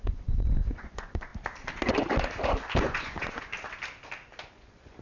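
Small audience applauding, a patter of many hand claps that thins out and dies away about four and a half seconds in, with a low rumble in the first second.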